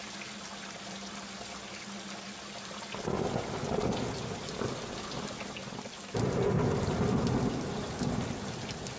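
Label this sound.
thunderstorm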